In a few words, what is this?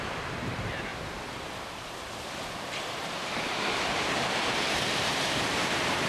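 ocean surf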